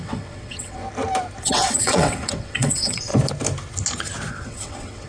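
Scattered light clicks and knocks of boiler parts and tools being handled, the loudest a little over one and a half seconds in.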